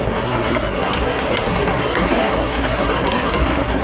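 Steady rain falling: an even hiss over a low rumble, with scattered drips ticking about twice a second.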